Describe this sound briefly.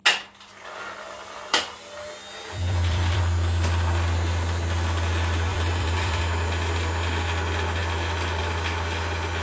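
A few clicks and knocks.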